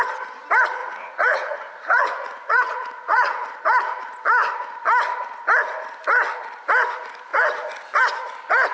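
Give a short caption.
Belgian Malinois giving a bark-and-hold at a protection-training helper.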